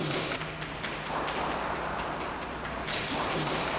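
Press photographers' camera shutters clicking rapidly and irregularly over a steady hiss of room noise.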